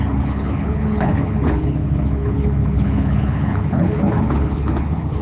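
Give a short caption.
LiuGong hydraulic excavator's diesel engine running steadily as the arm swings and the bucket dumps a load of soil.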